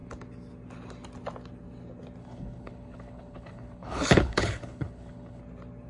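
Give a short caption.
Clear plastic blister packaging being handled: a few light clicks.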